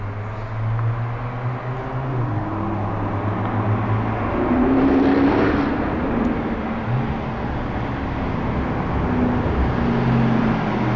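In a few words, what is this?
car engine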